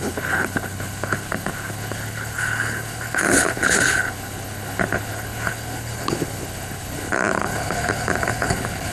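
An engine idling steadily, with scattered light clicks and two brief rustling bursts about three and a half and seven and a half seconds in; the sound stops abruptly near the end.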